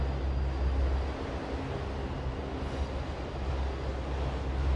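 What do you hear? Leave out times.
Freight train of autorack cars rolling past: a steady, heavy rumble of steel wheels on rail.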